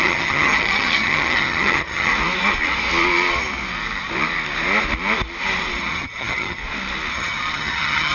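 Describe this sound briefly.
Motocross bike engine racing on a dirt track, revving up and down as it shifts through the gears, heard from an on-board camera.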